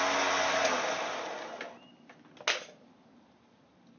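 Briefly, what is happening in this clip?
Torxx electric winch running and spooling its cable in.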